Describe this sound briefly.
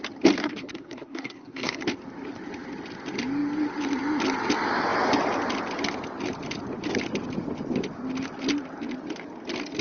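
Electric mobility scooter running along a concrete sidewalk: a steady motor hum with frequent rattles and clunks as it rolls over the slab joints.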